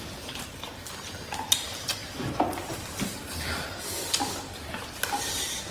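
People eating with their hands: irregular small clicks, smacks and crackles of chewing and of fingers tearing apart fried chicken and picking at rice.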